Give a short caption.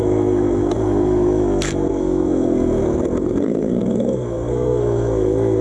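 Trail dirt bike engine running under load, its revs rising and falling as the rider works the throttle along the trail.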